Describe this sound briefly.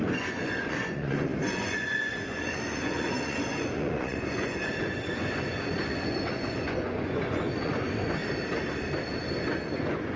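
Freight train of tank cars rolling past, steel wheels rumbling and clattering on the rails.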